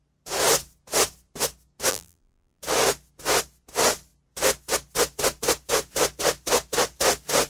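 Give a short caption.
Corn broom sweeping carpet: a few long, slow swishes.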